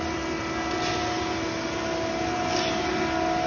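Concrete mixer truck running wound up at high idle with its drum spinning fast: a steady hum with a constant whine. Water is being let into the drum to raise the slump of the load.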